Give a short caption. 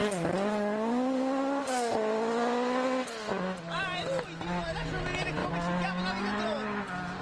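Ford Escort Mk1 rally car's engine revving hard, its pitch repeatedly climbing and dropping with each gear change and lift as it is driven on a gravel stage.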